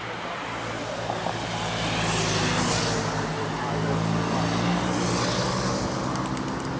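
Police escort vehicles, motorcycles and a car, driving past with engines running. A rush of tyre and wind noise swells twice as they go by.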